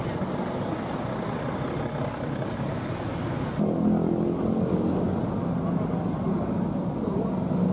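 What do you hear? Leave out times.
A coach's diesel engine running as the bus pulls slowly past close by.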